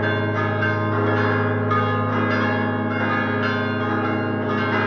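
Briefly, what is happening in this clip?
The five Barigozzi bells (1928) of Luqa's parish church ringing a solemn full peal in C, A-flat, E-flat, C and A-flat: the bells hang fixed and are struck by hand-swung clappers, the lighter bells in rapid succession over the long-held hum of the 3.5-ton tenor.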